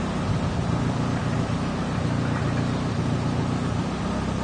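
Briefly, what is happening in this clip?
Steady low rumble of machinery running, with a few steady hum tones in it.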